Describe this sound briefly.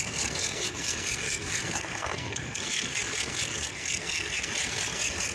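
Power tool on a long wooden arm working the curved edge of a thick wooden panel.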